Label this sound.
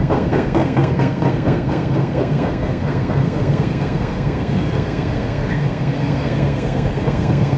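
freight train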